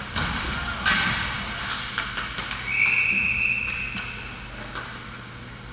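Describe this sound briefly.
Inline hockey play: sticks and puck knocking.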